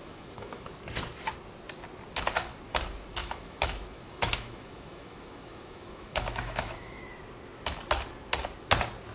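Computer keyboard keys clicking in scattered keystrokes, some in quick runs of two or three, as a name is typed in. A faint steady high-pitched whine runs behind them.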